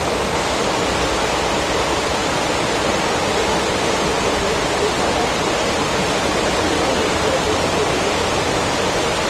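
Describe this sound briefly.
Fast-flowing water rushing and churning in a steady, unbroken roar of noise.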